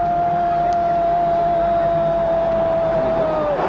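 A man's long, drawn-out goal shout: one high note held for about four seconds, sagging slightly and dropping off just before the end.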